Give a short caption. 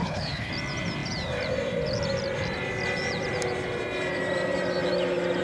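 Radio-controlled aerobatic propeller plane flying overhead, its motor and propeller note rising and falling in pitch as it manoeuvres and passes by.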